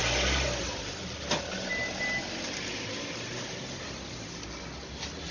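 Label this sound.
car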